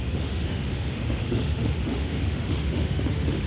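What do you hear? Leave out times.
Freight train of open wagons running on the tracks below, a steady, loud, low-pitched train noise.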